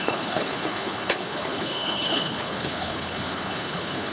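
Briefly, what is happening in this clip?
Street traffic noise: passing motor vehicles.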